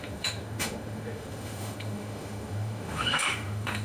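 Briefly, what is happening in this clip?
Light metallic clinks and taps of Honda PCX125 front variator parts being handled and fitted: the aluminium ramp plate and its slider pieces knocking together, irregularly.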